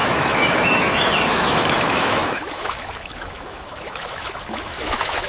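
Lakeshore ambience: a steady rushing hiss with a few short, high bird chirps. About two seconds in it drops to the quieter lapping of small lake waves over pebbles, with faint clicks.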